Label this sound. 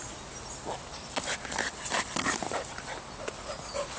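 dog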